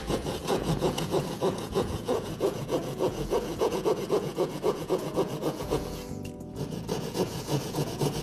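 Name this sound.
handsaw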